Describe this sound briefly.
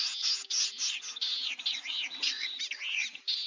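A flock of common snipe calling: many short, harsh calls overlapping without pause.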